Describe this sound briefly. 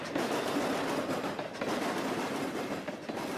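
Freight cars rolling past at close range: a steady, noisy rumble with wheels clacking over rail joints.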